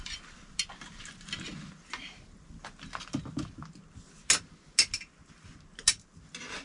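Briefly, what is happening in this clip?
Scraping and rubbing at a wood-fired flatbread griddle.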